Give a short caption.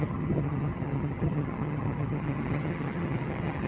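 Steady engine and road rumble of a car driving, heard from inside the cabin, with a few faint knocks.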